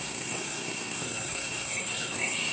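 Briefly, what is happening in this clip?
Evening insect chorus: a steady, high-pitched trill.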